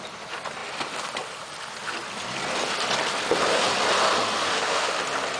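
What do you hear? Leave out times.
Suzuki Samurai 4x4's engine running as it drives closer along a muddy track, growing steadily louder.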